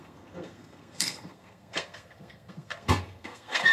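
Metal stepladder being folded up and handled: a few separate knocks, then a louder rattling clatter with a faint metallic ring near the end.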